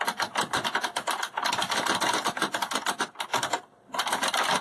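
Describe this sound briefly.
Fast typing on an IBM Model M-style buckling-spring keyboard, a dense run of loud key clacks.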